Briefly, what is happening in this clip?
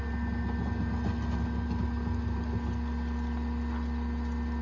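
Leach Sanicruiser rear-loader garbage truck engine running revved up with the packer working.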